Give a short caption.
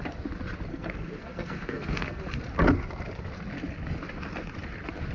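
Mountain bike riding down a rough dirt trail: steady rush and rattle of the bike over the ground.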